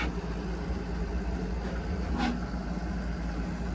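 Engine of a Mudcat horizontal sand dredge running steadily at idle, with two brief clicks.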